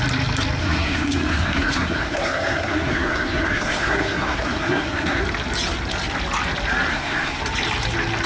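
Metal spoon scraping and tapping in a stone mortar as a pounded green paste is scooped into a small bowl: scattered light clicks over a steady hiss.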